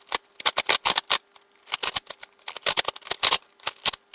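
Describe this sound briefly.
Plastic puzzle cube being turned fast in a speedsolve.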